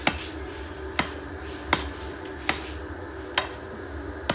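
Machete blade chopping into a coconut's husk on a wooden block: six sharp blows, about one a second, over a low steady hum.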